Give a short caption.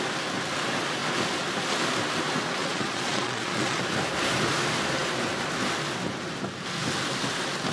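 Heavy rain hitting a car's windshield and roof, heard from inside the car.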